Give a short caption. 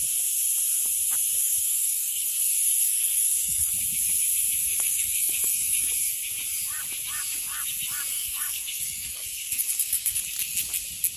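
Steady, high-pitched shrilling of insects in summer forest.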